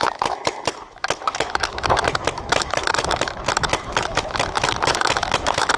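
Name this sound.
paintball marker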